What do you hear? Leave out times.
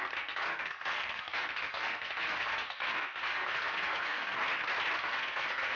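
A crowd applauding.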